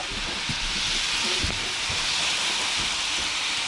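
Battery-powered toy train running on its plastic track, a steady hiss that grows a little louder after the first half second, with a few light clicks and one sharper click about halfway.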